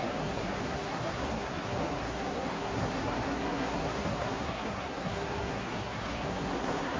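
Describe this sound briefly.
Swollen river in spate, running high and fast after days of persistent rain: a steady rush of churning white water.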